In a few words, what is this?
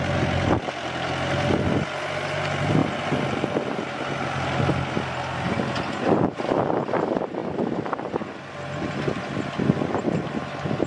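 tractor engine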